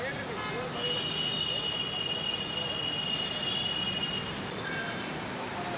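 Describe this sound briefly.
Steady road traffic noise with vehicle horns sounding several times.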